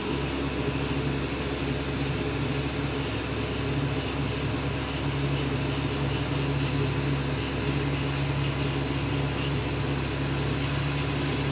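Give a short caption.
Soft handling noises.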